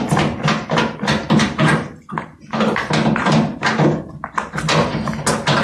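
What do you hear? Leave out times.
A rapid, irregular run of knocks and rattles from the washing machine's cabinet and adjustable foot as it is handled at its front leg.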